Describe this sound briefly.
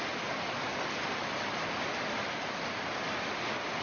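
Heavy rain pouring down on a flooded street: a loud, steady hiss that never lets up.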